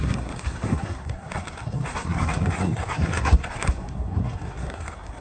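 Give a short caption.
Potting soil pouring from a plastic bag into a concrete urn planter, the bag crinkling and rustling as it is shaken, in several uneven surges.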